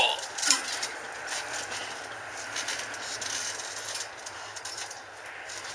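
A body slammed onto a backyard trampoline: a loud landing with a short falling squeal right at the start and a second smaller hit just under a second later, then scattered creaks and clicks from the trampoline springs and mat as the wrestlers move around on it.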